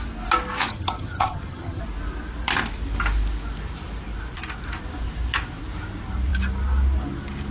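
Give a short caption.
Light metallic clicks and clinks of steel keys being handled in the clamp jaws of a key-cutting machine as a blank is fitted, in irregular clusters over a low steady hum.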